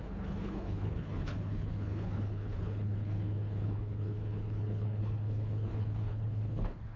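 Motorboat running at speed: a steady engine drone with a low hum, mixed with the rush of wind and water, cutting off sharply about six and a half seconds in.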